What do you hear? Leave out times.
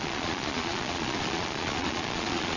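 Mekong River falls and rapids, white water pouring over rock ledges: a steady, loud rushing of water.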